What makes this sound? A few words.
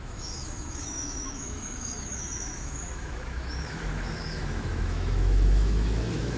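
traffic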